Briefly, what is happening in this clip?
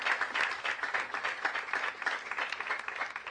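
Audience applauding.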